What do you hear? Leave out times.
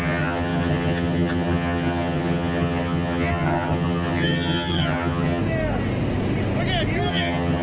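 Steady, loud drone of a propeller jump plane's engine heard inside the cabin in flight, with no change in pitch or level.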